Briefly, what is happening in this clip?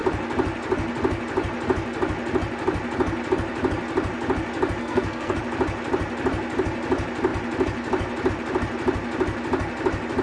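A 1952 Gardner 2LW two-cylinder diesel engine running steadily with an even, slow beat on its test run after overhaul. It is heavy and low close up.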